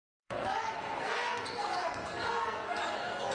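Dead silence for under a second, then the sound of a basketball game in a gymnasium: crowd voices and shouting, with a basketball bouncing sharply on the hardwood floor several times.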